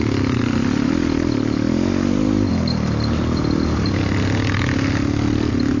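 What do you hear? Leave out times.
Dirt bike engine revving up and down over and over as it is ridden off-road.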